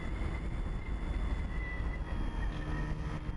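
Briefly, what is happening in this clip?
Multiplex FunCub's electric motor and propeller in flight, a high thin whine that wavers slightly and fades in and out with the throttle, over a low rumble of wind rushing past the onboard camera's microphone.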